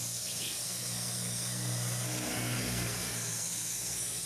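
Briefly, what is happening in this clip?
Steady hiss over the low, steady hum of an idling engine, with road traffic.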